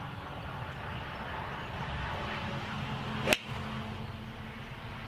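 A TaylorMade M2 2017 7-iron striking a Titleist golf ball off a turf mat: one sharp crack about three and a half seconds in, over a steady low background rumble.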